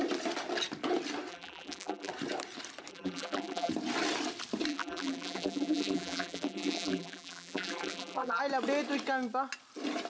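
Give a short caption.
Metal ladles scrape and stir in a large aluminium pot of browned coconut residue, as coconut milk is cooked down into homemade coconut oil: a busy run of irregular scrapes and knocks.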